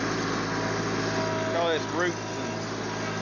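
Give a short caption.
TYM T264 subcompact tractor's three-cylinder diesel running under load as its loader grapple digs into dirt and roots.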